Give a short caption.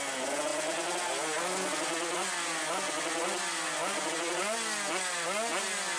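Several motocross bikes revving at once, throttles blipped up and down over and over so their engine notes keep rising and falling across one another.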